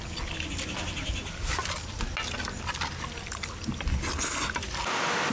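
Soft wet smacks and clicks of people eating idli and mutton kulambu by hand off banana leaves: fingers squishing the food, and chewing. About four and a half seconds in, these give way to a steady hiss.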